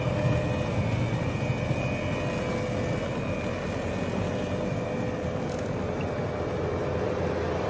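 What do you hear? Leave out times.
Case compact track loader's engine running hard, driving a Kubota SC4072 hydraulic brush cutter through tall weeds and brush: a steady machine noise with a thin high whine.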